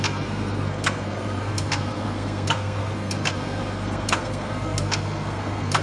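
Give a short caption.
Wide-format textile printer running while it prints fabric.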